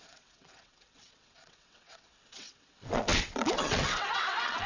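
Near-quiet room sound, then about three seconds in a sudden loud, heavy thump from the film's soundtrack, with louder sound going on after it.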